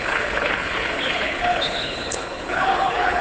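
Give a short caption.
Echoing indoor sports-hall ambience: distant voices of players on the court, with a handball bouncing on the hard floor.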